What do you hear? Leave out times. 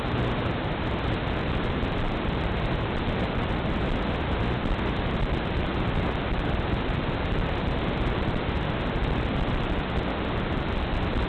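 Loud, steady hiss of static from an analog FPV video link's audio channel, with a faint low hum coming and going underneath.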